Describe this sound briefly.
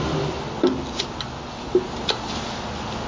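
A few light clicks and taps of a flat screwdriver against a brake rotor as a rubber access plug is pushed into the rotor's drum hole, over a steady low hum.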